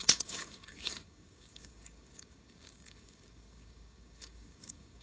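Slime being pressed and squished by hand: a quick run of sticky crackling clicks and pops in the first second, then scattered small clicks.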